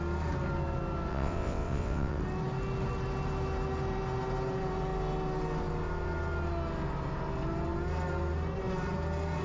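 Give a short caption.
ASV RT-120 compact track loader's diesel engine running at high revs, driving a Fecon forestry mulcher head as it grinds brush and debris. The drum's whine sags in pitch as it takes load and comes back up, several times.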